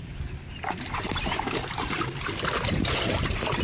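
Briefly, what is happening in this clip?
Wild ducks quacking in alarm.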